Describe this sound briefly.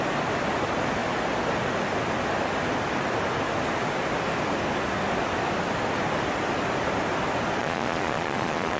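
Rushing white water of a mountain stream cascading over boulders: a steady, even rush of water.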